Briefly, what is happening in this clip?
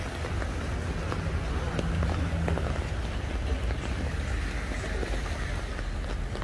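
Steady rain falling on a wet street.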